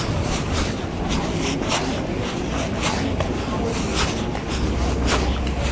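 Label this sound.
footsteps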